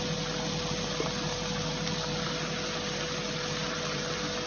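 Saltfish and vegetables frying quietly and steadily in an oiled pot on the stove, over a constant hum with a faint steady tone.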